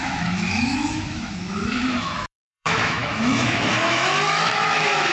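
Drift car sliding with its tyres squealing and its engine revving up and down as the throttle is worked mid-drift. The sound cuts out briefly about halfway, then the engine and tyres carry on.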